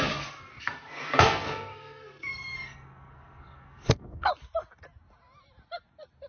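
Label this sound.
dog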